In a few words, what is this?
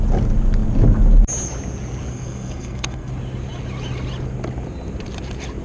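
boat motor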